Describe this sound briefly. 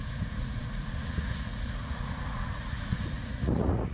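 Holmer T4-30 self-propelled sugar beet harvester running as it lifts beets, growing louder as it approaches, with wind buffeting the microphone.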